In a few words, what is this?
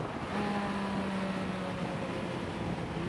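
motorcycle engine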